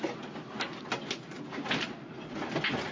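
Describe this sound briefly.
Irregular knocks, clicks and scrapes of a marine generator being wrestled and shifted by hand inside its cramped locker enclosure.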